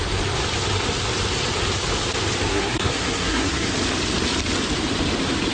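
Steady rush of a small waterfall pouring down right at the camera, with water spraying and splashing onto it.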